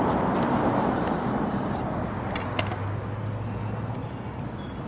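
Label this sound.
knife cutting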